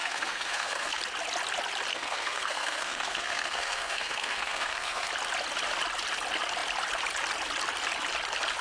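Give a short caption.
Small forest brook running and trickling over stones and plants: a steady rush of water.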